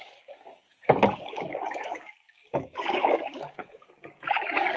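Paddle strokes in pond water: three strokes about a second and a half apart, each a sharp splash that trails off into swishing water.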